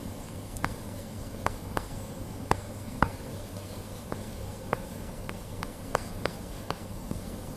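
A stick of chalk writing on a blackboard: faint, short taps and scratches at irregular intervals, about two a second.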